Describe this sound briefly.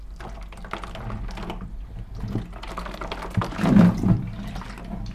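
Boiling water from a stainless kettle poured into a white plastic fermenting bucket and sloshed around its walls to sterilise it, with the plastic bucket knocking as it is tipped and handled.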